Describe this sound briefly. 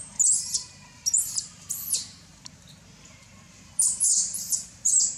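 Baby long-tailed macaque crying in short, very high-pitched arching squeals, in quick runs of two to five calls, with a pause between runs.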